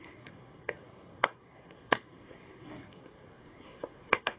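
Handling of small objects from the unboxing: about seven sharp, irregularly spaced clicks and knocks, the loudest about one and a half seconds in and again just after four seconds.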